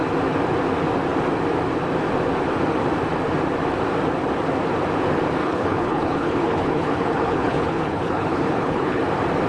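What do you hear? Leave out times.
Steady cockpit noise of a Cessna Citation Encore business jet in flight: an even rushing hiss of airflow and engine noise with no change in pitch or level.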